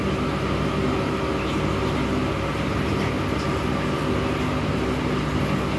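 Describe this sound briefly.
Steady mechanical hum of a small motor or fan running, several steady tones over a hiss, at an even level with no breaks.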